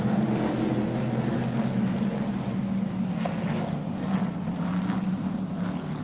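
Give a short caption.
A pack of hobby stock race cars running together on a dirt oval, their engines droning as a mass of overlapping pitches.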